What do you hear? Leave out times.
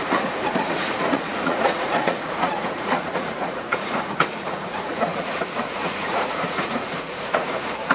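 Passenger car's wheels running along jointed track, a steady rumble with irregular clicks as they pass over rail joints, heard from the back of a moving train.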